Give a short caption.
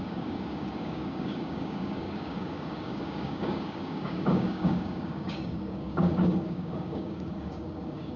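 Train carriages running along the track through a rail tunnel: a steady rumble of wheels and coaches, with occasional clunks and rattles.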